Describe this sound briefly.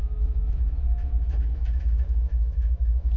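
Tram running along the track, heard from inside the driver's cab: a loud, steady low rumble with a faint motor whine that slowly shifts in pitch and occasional clicks from the wheels and running gear.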